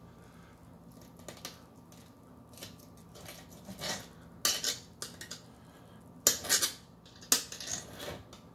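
Fillet knife blade clicking and scraping against a plastic cutting board while trimming raw fish fillets, a series of sharp clicks, loudest in the second half.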